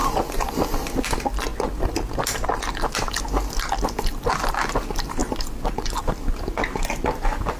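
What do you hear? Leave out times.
Close-miked chewing and biting of shrimp meat, with many small wet mouth clicks throughout.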